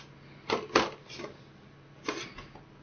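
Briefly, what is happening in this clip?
Hands fitting the black top cover back onto an Nvidia Jetson AGX developer kit: a series of short clicks, knocks and scrapes at uneven intervals.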